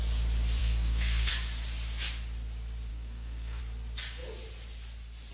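Spray foam gun hissing steadily as it sprays closed-cell polyurethane insulation foam, over a low steady hum, with three short louder spurts of spray, fading near the end.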